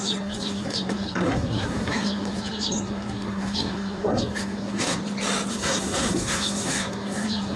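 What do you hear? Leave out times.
Birds chirping now and then over a steady low hum.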